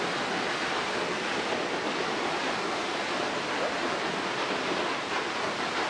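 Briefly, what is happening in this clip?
Large waterfall: a loud, steady rush of falling water and spray that does not change.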